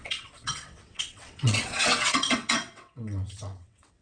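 Metal spoons and chopsticks clinking and scraping against metal bowls and a metal serving tray during a meal, in a run of short clicks that gets busier around the middle. Near the end a person hums a low 'mmm'.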